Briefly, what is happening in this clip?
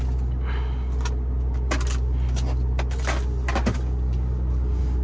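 MAN TGX 18.510 truck's diesel engine idling steadily.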